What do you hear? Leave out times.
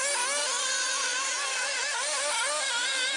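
Several 1/8-scale nitro RC buggies racing at once: their small two-stroke glow engines whine at high pitch and rev up and down constantly, the pitches overlapping into one continuous buzzing din.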